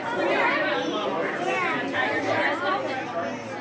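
Chatter of many people talking over one another, with no single voice standing out.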